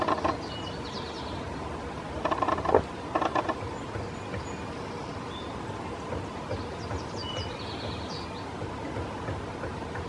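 Pileated woodpecker pecking and prying at a rotting stump while digging out grubs: three short bursts of rapid knocks in the first half. Faint songbird chirps in the background.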